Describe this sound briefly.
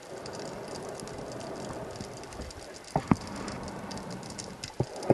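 Scuba diver breathing underwater through a regulator.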